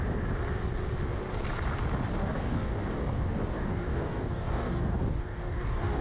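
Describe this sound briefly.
Wind buffeting the microphone while moving along a trail, with a faint steady hum underneath.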